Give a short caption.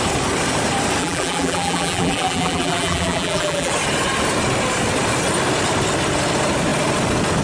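Racing kart engine running hard on track, its pitch climbing slowly along the straights and dropping sharply into the corners several times, over a steady rushing noise.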